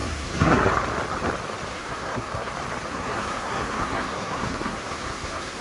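Wind blowing through the leaves of pine and broadleaf trees, a steady rustle that swells into a stronger gust about a second in, with a low rumble of wind on the microphone underneath.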